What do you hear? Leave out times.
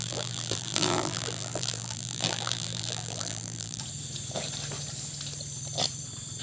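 Bali cattle drinking salt water from plastic buckets, with irregular short slurping and smacking sounds as they suck up the water.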